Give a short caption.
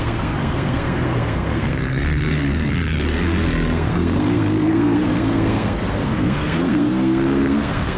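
2022 Kawasaki KX450's single-cylinder four-stroke motocross engine running hard close up.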